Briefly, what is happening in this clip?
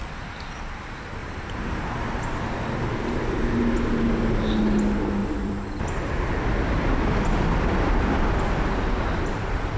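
Steady rumble of road traffic crossing a highway bridge overhead.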